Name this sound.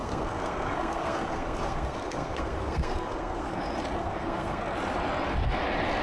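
road noise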